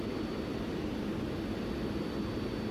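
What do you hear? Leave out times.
New York City Subway R142-series train running in the station with a steady loud rumble and faint whines.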